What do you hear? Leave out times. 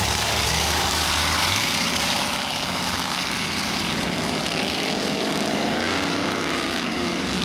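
Offshore racing powerboats' engines running hard as they accelerate past one after another.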